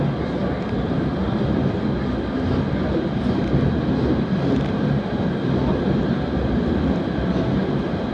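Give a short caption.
PATH PA-5 rapid-transit car running at speed through a tunnel, heard from inside the car: a steady, unbroken noise of wheels on rail and running gear, heaviest in the low end.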